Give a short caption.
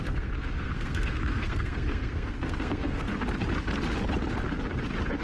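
Mountain bike ridden fast down a dirt singletrack: wind buffeting the bike-mounted camera's microphone along with tyre rumble, and many sharp clicks and rattles from the bike over the rough trail.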